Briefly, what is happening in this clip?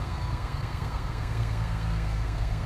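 Heavy military truck's engine running steadily, heard from inside the cab while driving.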